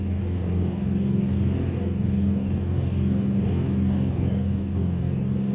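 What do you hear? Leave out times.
Cabin drone of a Cessna 421's twin turbocharged piston engines and propellers in cruise: a steady low hum.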